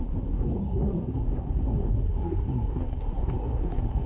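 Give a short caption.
Wind buffeting the camera's microphone: a steady low rumble with no break.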